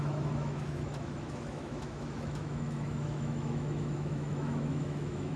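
Steady low mechanical hum over a constant wash of background noise.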